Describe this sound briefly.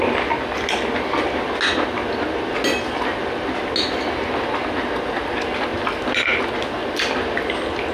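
Eating sounds: faint chewing and scattered sharp clicks of a metal fork and spoon against a plate.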